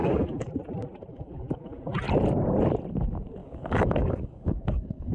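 Churning whitewater heard from a camera tumbling under the surface: muffled rushing and bubbling, with louder splashing surges every second or so.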